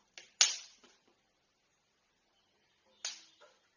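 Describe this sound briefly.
Hands slapping and clapping together as a person signs, a few short sharp smacks with quiet between.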